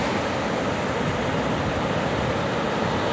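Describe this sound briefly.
Ocean surf on a sandy beach: small breaking waves and foamy swash washing up over the sand, a steady even rush of water.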